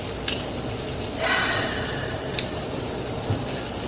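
Eggs frying in a griddle pan, a steady crackling sizzle. A few sharp clicks, the loudest near the end, and a short high squeal about one and a half seconds in.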